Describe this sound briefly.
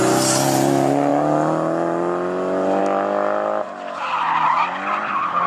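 Nissan 240SX drifting: its engine is held high in the revs with the pitch slowly climbing.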